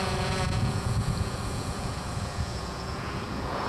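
DJI Phantom 3 Professional quadcopter climbing, its motors and propellers heard from the ground as a hum of several steady tones that fades after the first second or so, over a low rumble.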